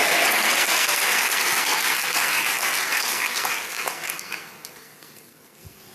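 A large congregation applauding, the clapping dying away steadily over about five seconds.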